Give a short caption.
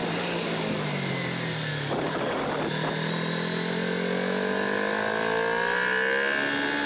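Kawasaki Ninja 250 motorcycle engine running under way, its pitch rising and falling several times as the throttle is opened and closed through the bends, with steady wind rush.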